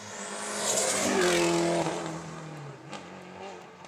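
Hill-climb race car passing close at speed: its engine grows louder, is loudest about one to two seconds in, then drops in pitch and fades as the car goes by and on up the road.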